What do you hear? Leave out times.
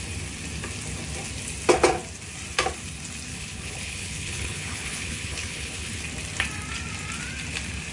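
Chicken, egg and basmati rice sizzling as they are stir-fried in a nonstick frying pan, with a wooden spatula scraping and knocking against the pan now and then.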